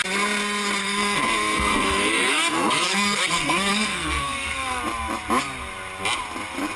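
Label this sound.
dirt bike engine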